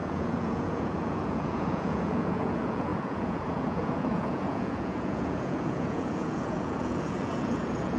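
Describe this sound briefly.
City road traffic.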